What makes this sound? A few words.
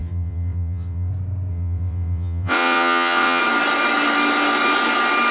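table saw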